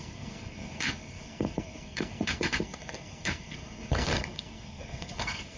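A dog crunching a hot-and-spicy pork rind: a string of irregular short cracks, the loudest about four seconds in. A foil snack bag crinkles briefly near the end.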